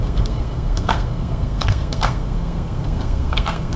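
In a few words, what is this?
computer keyboard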